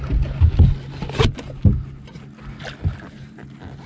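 Landing net being grabbed from a bass boat's deck and swung out over the water: a few sharp knocks and clatter from the net's handle in the first two seconds, then quieter handling.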